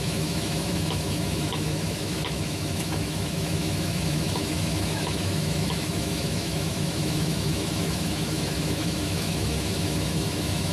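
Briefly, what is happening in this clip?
A kitchen knife cutting through squash on a wooden cutting board, making short, sharp taps at an irregular pace, over a steady hiss and low hum.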